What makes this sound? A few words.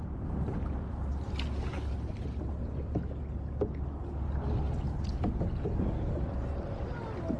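canoe paddle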